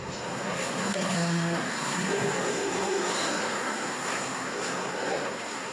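Workshop background with faint, indistinct voices and a low steady hum, broken by one sharp click about a second in and a smaller click near the end.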